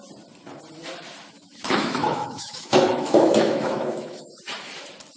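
A cricket bat hitting a ball, with sharp knocks about two and three seconds in that echo in a bare concrete room. Voices call out right after.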